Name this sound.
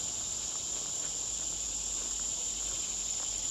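insects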